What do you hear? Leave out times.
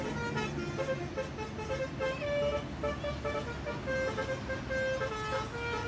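Indonesian 'telolet' multi-tone bus horns playing quick, chiming tunes of short repeated notes.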